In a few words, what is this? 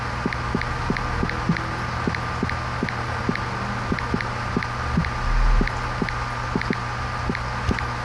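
machine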